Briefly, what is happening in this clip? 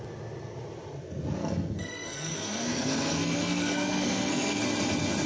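Makera Carvera desktop CNC mill.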